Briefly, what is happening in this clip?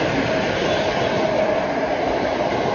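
PKP Intercity passenger train passing close by at speed.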